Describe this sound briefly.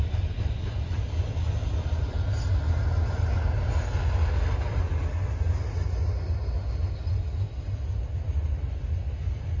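Freight train rolling past: a steady low rumble of the cars' wheels on the rails, with short high-pitched wheel squeals now and then.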